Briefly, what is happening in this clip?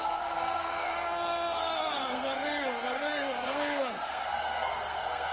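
A football commentator's drawn-out goal shout in Spanish.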